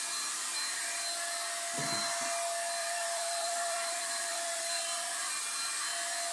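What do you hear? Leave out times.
Corded handheld electric power tool running continuously on a wooden cabinet.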